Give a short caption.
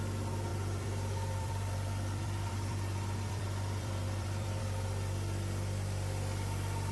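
New Holland tractor's diesel engine running steadily under load while pulling a tillage implement through a field, heard from the operator's seat; the engine note holds an even, unchanging pitch throughout.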